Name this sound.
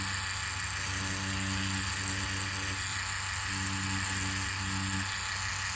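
tattoo machine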